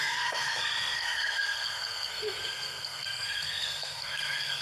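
Forest ambience: a steady, rapidly pulsing insect chorus, with a few faint clicks near the start and a run of short, repeated chirps in the second half.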